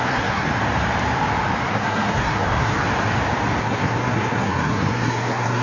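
Steady roar of busy city road traffic, cars and buses passing continuously on a multi-lane street, heard from the roadside.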